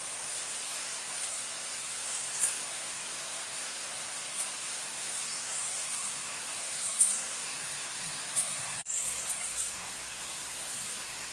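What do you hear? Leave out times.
Forest ambience.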